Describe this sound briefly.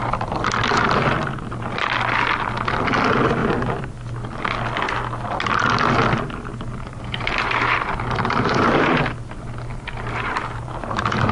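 Loose brown filling sliding from end to end inside a clear bottle as it is tipped back and forth close to the microphone.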